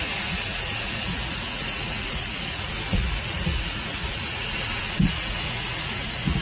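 McCulloch MC1375 steam cleaner's hand gun giving off a steady hiss of steam while the boiler is at very low pressure, with a few faint low bumps.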